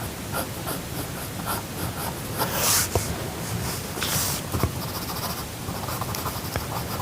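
Graphite pencil scratching faintly on sketching paper in short shading strokes, the longest about two and a half and four seconds in.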